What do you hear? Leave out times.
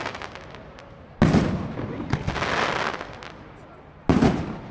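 Professional aerial firework shells bursting.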